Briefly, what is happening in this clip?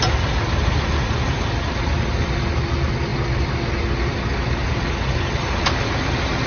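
Diesel locomotive engine rumbling low and steady.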